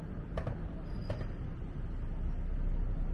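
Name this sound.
street traffic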